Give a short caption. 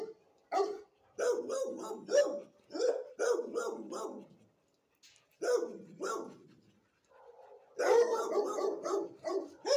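Dogs barking in a shelter kennel block, in quick runs of short, overlapping barks.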